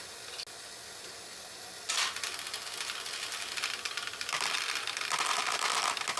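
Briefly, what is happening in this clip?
Batches of small plastic Great Ball Contraption balls clattering off a LEGO module's ramp into a clear plastic bin, in dense rattling spells.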